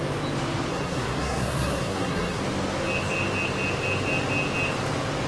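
Steady low hum inside a BTS Skytrain car. About halfway through, a door-closing warning of about seven quick, evenly spaced high beeps sounds, roughly four a second.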